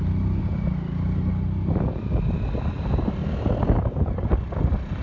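Motorcycle engine running steadily at cruising speed. From about one and a half seconds in, gusty wind buffeting on the microphone rushes over it.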